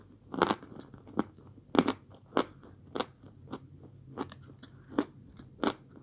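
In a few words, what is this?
chalk chewing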